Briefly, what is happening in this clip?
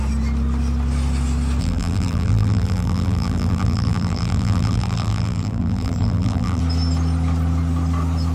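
Diesel engines of heavy earthmoving machinery running steadily.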